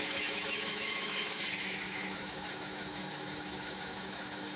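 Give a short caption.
CNC curve band saw running and cutting through a stack of wooden boards along a wavy line: a steady motor hum under the hiss of the blade in the wood. The higher cutting hiss grows louder and quieter several times during the cut.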